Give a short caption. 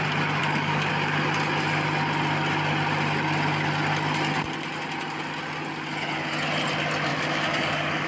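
Engine of a homemade tracked crop-spraying machine running steadily.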